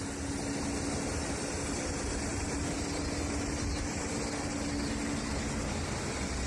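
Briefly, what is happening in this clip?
Steady outdoor background rumble and hiss with a faint low hum.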